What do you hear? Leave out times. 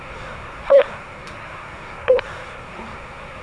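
Smartphone keypad beeps as a number is tapped in: eleven short tones in uneven groups.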